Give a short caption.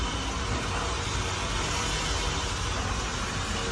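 Steady traffic and road noise: a continuous low rumble of engine and tyres with hiss above it, with no distinct event standing out.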